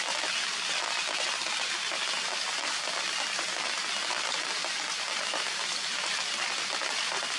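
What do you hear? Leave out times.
Steady, dense pattering noise full of tiny ticks, like light rain falling on grass and leaves.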